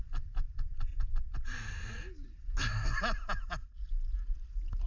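A person laughing, first in a quick run of short breathy pulses, then in two longer breathy laughs, over a steady low rumble.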